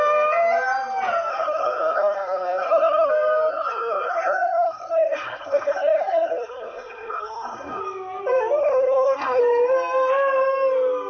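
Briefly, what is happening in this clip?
Husky howling along with husky howls played back from a video, several long howls overlapping and wavering up and down in pitch.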